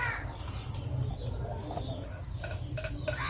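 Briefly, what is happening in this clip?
Birds chirping and calling in short, scattered calls.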